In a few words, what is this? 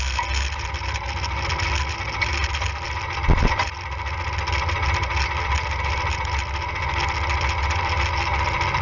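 go-kart engine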